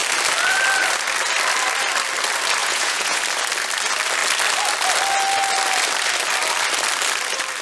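Audience applauding after a stage performance, with a few short calls from the crowd rising above the clapping; the applause fades out near the end.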